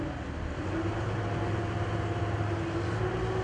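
River ferry's engine running steadily: a continuous low drone with a held hum on top.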